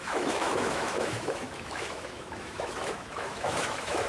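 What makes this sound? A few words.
water splashing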